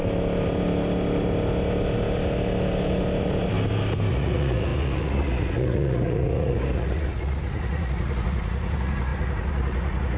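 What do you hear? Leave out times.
Motorcycle engine heard from the rider's own bike, running and revving in traffic, its note rising and falling with the throttle.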